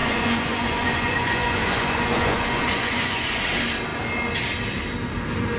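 Double-stack container train cars rolling past, with steady wheel squeal from the curve ringing over the rumble of the wheels on the rails.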